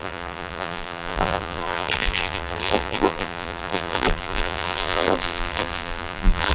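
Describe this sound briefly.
Hands preparing food at a small wooden table.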